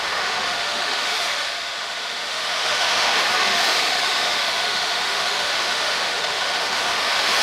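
Ocean drum: beads rolling across the head of a frame drum as it is tilted back and forth, a steady surf-like hiss that eases about one and a half seconds in and swells again.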